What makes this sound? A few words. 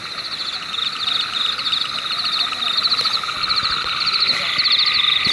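animal chorus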